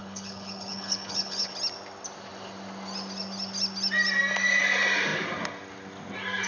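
A horse whinnying about halfway through: one long call that starts high and drops in pitch, followed by a shorter second call about a second later.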